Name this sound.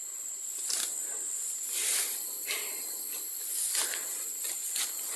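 footsteps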